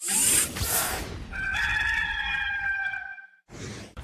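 Intro sting: a loud whooshing burst, then a rooster crowing in one long held call lasting about two seconds, then a short whoosh near the end.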